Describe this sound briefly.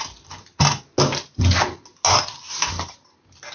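Hands kneading soft, oiled wheat-flour dough in a stainless steel bowl.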